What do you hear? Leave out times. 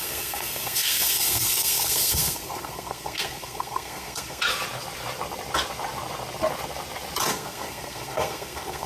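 Red wine braising liquid boiling hard in a stainless steel sauté pan as it reduces, with a steady bubbling hiss.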